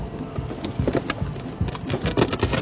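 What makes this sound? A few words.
handling debris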